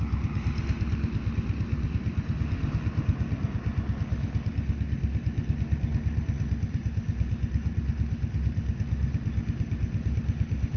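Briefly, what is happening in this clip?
DJI Agras T30 agricultural drone's six rotors running steadily in flight, a loud low buzz with a rapid pulsing flutter.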